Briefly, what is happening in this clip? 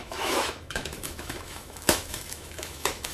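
Shrink-wrapped cardboard boxes of trading cards being slid and handled.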